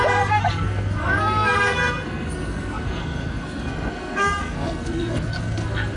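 Raised voices shouting in the street, loudest in the first two seconds, with a vehicle horn sounding, over the steady rumble of traffic and idling engines.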